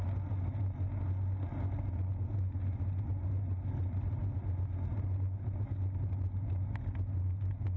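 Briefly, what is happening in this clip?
Bicycle riding along an asphalt path, heard through a seat-post-mounted GoPro Hero 2 housing: a loud, steady low rumble of tyre and road vibration carried up the frame, with a few faint clicks.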